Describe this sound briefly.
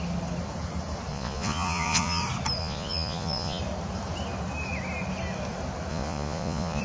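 Small birds calling.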